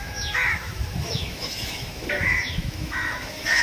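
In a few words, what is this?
crow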